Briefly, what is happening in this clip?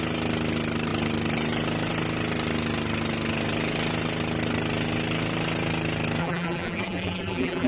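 Motorized outrigger boat's engine running steadily under way, its pitch wavering slightly, over a steady rush of wind and water.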